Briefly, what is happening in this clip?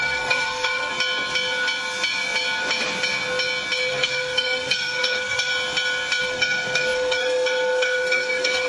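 Steam locomotive blowing off steam: a loud, unbroken hiss carrying several steady whistling tones.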